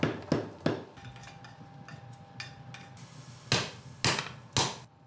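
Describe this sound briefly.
Hammer blows on hot steel on an anvil.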